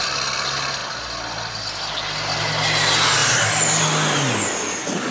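A low-flying plane passing the camera. Its engine noise swells to a peak, then drops in pitch and fades as it goes by.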